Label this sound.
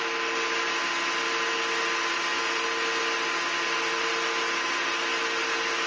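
testing machine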